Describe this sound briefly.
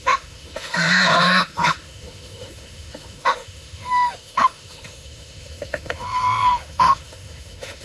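Domestic geese honking, about seven calls spread through the flock, some short and one longer. Many short sharp clicks in between are bills pecking at feed in a tub.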